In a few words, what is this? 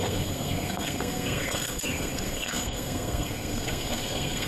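outdoor ambience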